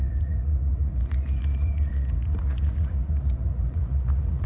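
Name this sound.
engine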